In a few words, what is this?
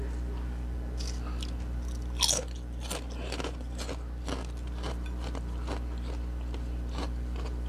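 food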